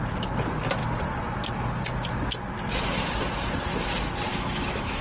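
Car engine idling steadily, heard from inside the cabin, with a few light clicks scattered through it.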